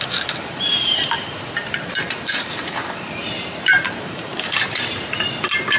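Ice cubes dropped one at a time into a glass mason jar of liquid: a series of sharp clinks, the loudest a little past three and a half seconds in.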